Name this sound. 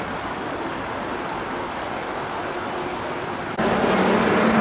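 traffic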